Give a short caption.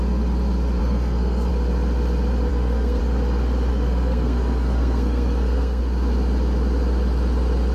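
Compact tractor engine idling steadily while its three-point hitch lowers a hanging hog into a scalding trough.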